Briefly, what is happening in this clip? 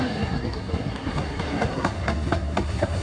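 MBTA commuter rail train passing close: diesel locomotive and bi-level coaches rolling by with wheels clicking over rail joints and a few brief thin wheel squeals.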